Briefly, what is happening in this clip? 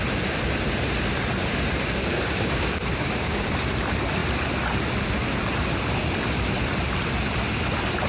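Steady rushing of a waterfall, an even roar of falling water with no breaks.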